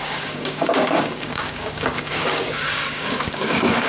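Flaps of an old cardboard box being pulled open by hand: scattered rustles and scrapes of cardboard, with a louder sharp crack near the end.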